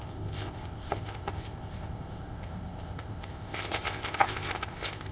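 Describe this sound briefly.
Light metallic clicks and taps of a hand tool working at the throttle position sensor's screws and back clip on an outboard engine, with crinkling of the paper tucked beneath it to catch parts. The clicks come singly and irregularly.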